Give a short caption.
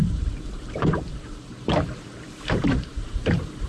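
Small waves slapping against the hull of a bass boat.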